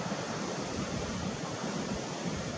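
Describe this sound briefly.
Steady wash of sea surf with wind buffeting the microphone, which brings a few brief louder gusts.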